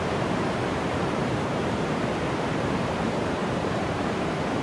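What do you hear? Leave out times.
Rushing river rapids below, a steady wash of water noise that eases off slightly as the far bank is reached.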